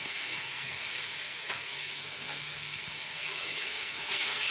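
Shredded carrots and green peppers frying in an aluminium pot, a steady sizzle, with a spatula stirring and scraping through them about four seconds in.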